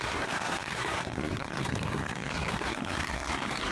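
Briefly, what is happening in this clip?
Heavy rain falling hard, with drops striking a fabric patio umbrella overhead as a steady, dense hiss of many small ticks.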